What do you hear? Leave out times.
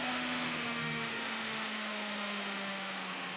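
Spindle and hydraulic chuck of a 1997 Mazak Quick Turn 20 CNC lathe running steadily at about 2,900 RPM.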